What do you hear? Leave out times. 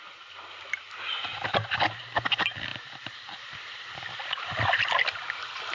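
Water splashing and sloshing close by as a swimmer strokes along with the camera held at the surface.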